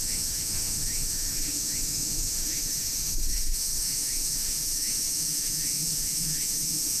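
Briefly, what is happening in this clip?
Steady high-pitched insect chorus in summer woodland.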